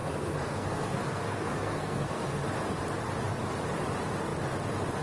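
Hot oil sizzling steadily around small gram-flour and semolina dough balls as they deep-fry in a pan, mixed with the steady sound of heavy rain.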